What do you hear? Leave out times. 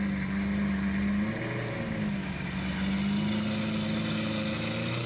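Lamborghini Aventador's V12 engine running.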